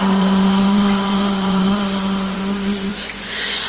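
A solo female voice, unaccompanied, hums one long low note that dips slightly at the start and is then held steady. It fades out about three seconds in.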